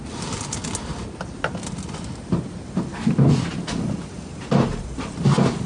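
Effervescent tablets fizzing and popping in oil-and-water lava-lamp tubes, a light crackly patter. Soft knocks join in, and near the end come two sharp taps about a second apart.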